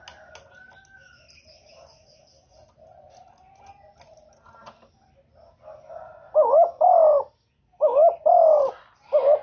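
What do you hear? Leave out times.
Spotted dove cooing.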